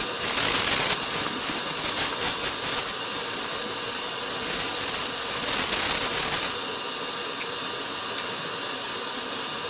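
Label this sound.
sandpaper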